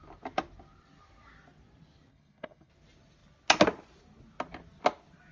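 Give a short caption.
Irregular sharp clicks and knocks of a long socket tool working on a bolt in a car's engine bay.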